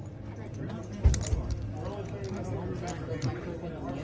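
Cards and chips being handled on a casino table: a few sharp clacks, the loudest with a soft thump just over a second in, over a babble of voices.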